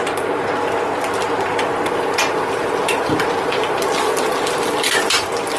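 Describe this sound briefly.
Egg frying in oil in a nonstick aluminium pan on an induction hob: a steady sizzle with scattered sharp pops and crackles of spitting oil, over a steady hum from the induction cooker.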